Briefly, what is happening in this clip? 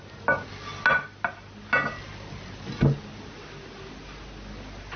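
A pan and utensils knocking and clinking against a ceramic plate as a cake is turned out of the pan: about fifteen sharp, separate strikes, some ringing briefly.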